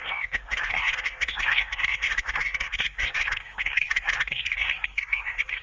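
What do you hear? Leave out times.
Female quail calling over and over in quick, harsh notes, with only brief pauses.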